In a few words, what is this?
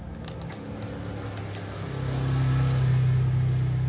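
motor hum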